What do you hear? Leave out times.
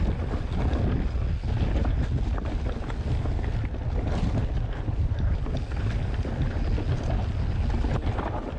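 Wind buffeting the microphone of a camera riding along on a mountain bike, with a steady deep rumble and frequent short rattles and knocks from the trail.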